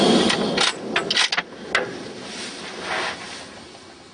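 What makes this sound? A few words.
gunshot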